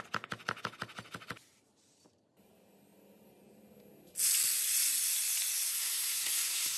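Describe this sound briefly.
Cubed eggplant frying in hot oil with onion in a stainless steel pan.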